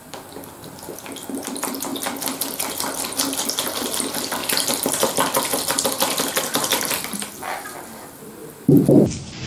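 Liquid poured from a glass bottle into a plastic tub, the splashing building over several seconds and stopping about seven seconds in. About eight and a half seconds in, a loud short knock as the rusty metal housing covers are set down into the tub.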